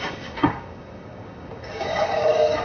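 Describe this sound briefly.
A kitchen knife scraping diced boiled chicken off a tilted wooden chopping board into a glass baking dish.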